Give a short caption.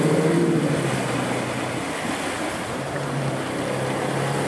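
Mercury F60 EFI four-stroke 60 hp outboard running at speed, its pitch rising and falling as the revs change, over the constant rush of water spray and wind.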